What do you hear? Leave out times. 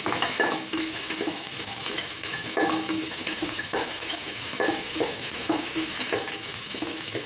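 Green bell pepper pieces, shallots and garlic sizzling in oil in a stainless steel pan while being stirred, with frequent clicks and scrapes of the stirring utensil against the pan.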